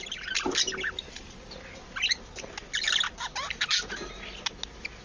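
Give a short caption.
Budgerigars chattering in short, scattered chirps.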